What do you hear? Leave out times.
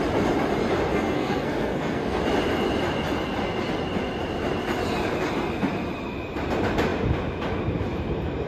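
New York City subway train running on the track, a steady loud rumble with high wheel squeal that rises and fades several times.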